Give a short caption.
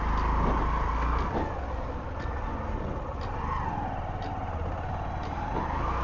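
Hero Passion motorcycle's single-cylinder four-stroke engine running while riding slowly over a rutted, muddy dirt track. Its pitch rises and falls with the throttle, with a few light knocks from the rough ground.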